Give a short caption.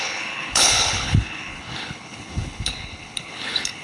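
A hammer tapping a steel tapered pin down into its hole in a gear hub on a planer's feed-works shaft.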